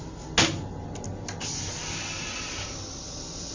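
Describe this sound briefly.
M7 railcar toilet flushing.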